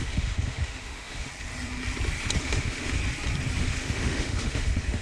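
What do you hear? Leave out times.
Santa Cruz Tallboy mountain bike descending a dirt trail: wind rumbling on the camera microphone and tyres rolling over dirt, with scattered sharp clicks and rattles from the bike hitting bumps.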